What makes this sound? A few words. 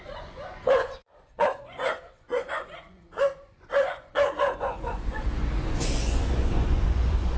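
dog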